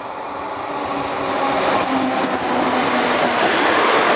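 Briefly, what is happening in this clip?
EP09 electric locomotive sounding its two low-toned horns in two short blasts.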